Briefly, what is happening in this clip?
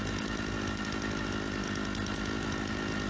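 Kubota MX5400 tractor's diesel engine running steadily.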